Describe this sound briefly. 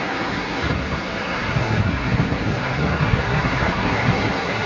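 Steam locomotive moving slowly toward the platform, a steady hiss and rumble with no distinct exhaust beat.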